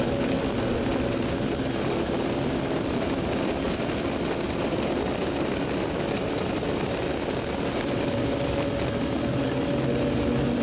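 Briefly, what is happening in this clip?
KTM 990 SMT's V-twin with a LeoVince exhaust running steadily under way, over a constant rush of wind noise.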